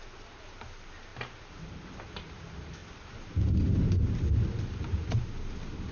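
Baseball cards being flipped through by hand, with faint clicks of card on card. About three and a half seconds in, a loud, low, rumbling noise starts suddenly and goes on, rising and falling.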